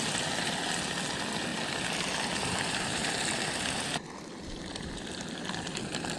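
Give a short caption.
Battered fish fillets sizzling in hot olive oil.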